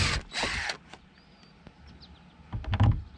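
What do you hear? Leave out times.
DeWalt 20V cordless drill backing out screws, run in a series of short spurts, with scattered clicks and knocks from handling the tool and the panel.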